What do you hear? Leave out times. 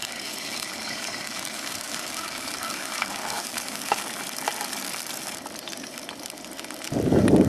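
An egg cracked into a hot, oiled nonstick frying pan.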